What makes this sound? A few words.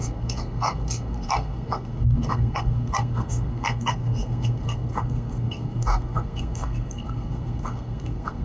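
dip pen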